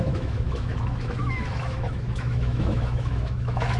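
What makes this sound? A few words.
drone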